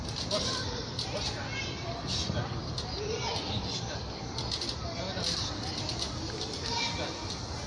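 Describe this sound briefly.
Outdoor ambience with indistinct voices of adults and children in a courtyard, steady throughout with no single loud event.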